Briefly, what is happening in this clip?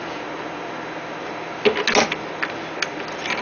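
Handling noise of a small spindle unit and dial indicator being repositioned by hand: a few sharp knocks and clicks of metal parts against each other and the bench.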